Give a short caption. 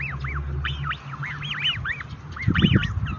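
Juvenile black swans giving a steady run of short, high whistling peeps that rise and fall in pitch, several birds calling over one another, with soft low thuds between the calls.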